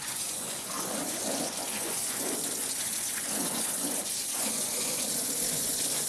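Water running steadily from a garden hose and splashing onto wet paving during a hand car wash, with a long-handled wash brush scrubbing the car's front bumper.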